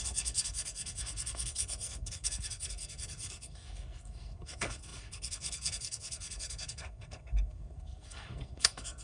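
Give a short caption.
Alcohol blender marker tip scrubbing over Inktense pencil on coloring-book paper to activate the color, a scratchy rubbing that comes in spells with quieter pauses.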